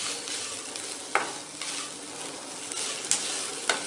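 Grated coconut sizzling as it is sautéed dry in a stainless-steel kadai, being fried until it turns brown, with a wooden spatula stirring through it. A few sharp knocks of the spatula against the pan, three of them louder.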